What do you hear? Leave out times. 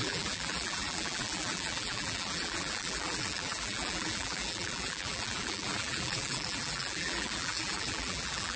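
Vegetable fajitas sizzling in a hot pan: a steady, even hiss with small scattered crackles.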